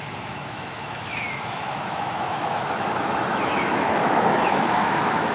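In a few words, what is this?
animal call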